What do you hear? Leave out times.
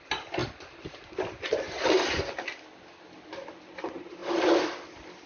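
Handling noise.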